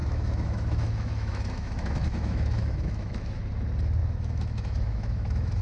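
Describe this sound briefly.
Polaris Sportsman 570 ATV's single-cylinder engine running while the front plow blade pushes snow.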